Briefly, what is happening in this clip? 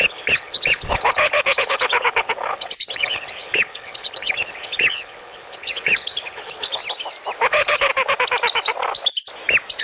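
A flock of whistling ducks calling.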